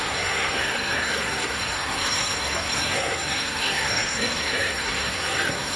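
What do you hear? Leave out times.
Steady mechanical din of fire apparatus running at a fireground: a constant low engine drone with a steady high-pitched whine on top, and faint voices in the background.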